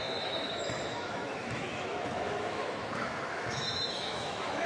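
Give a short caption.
Basketball game in a gym: the ball bouncing, sneakers squeaking several times on the hardwood floor, and spectators talking, all echoing in the large hall.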